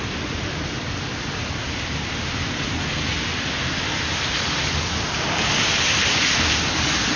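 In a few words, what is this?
rain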